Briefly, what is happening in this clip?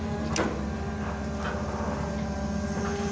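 Long-reach Hitachi excavator's diesel engine running steadily as it digs.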